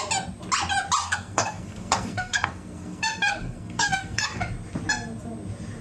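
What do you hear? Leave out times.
A plush dog toy's squeaker squeaking over and over as an American bulldog puppy chews and tugs at it.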